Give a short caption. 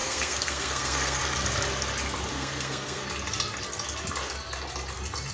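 Water trickling and dripping as freshly boiled cassava leaves drain in a woven bamboo basket, a steady wet run with a low hum beneath it and a couple of light knocks.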